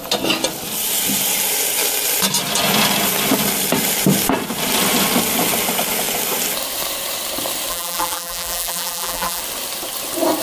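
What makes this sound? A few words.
sizzling meat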